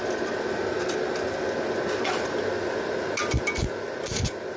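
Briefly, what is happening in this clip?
Stick-welding arc on thin galvanized sheet steel, struck in many short crackling bursts as small tack welds are laid, over a steady background hum.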